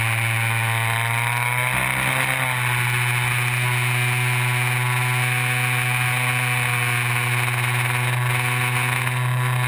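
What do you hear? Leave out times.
Multiplex FunCub RC plane's electric motor and propeller whining steadily, heard from a camera mounted on the plane.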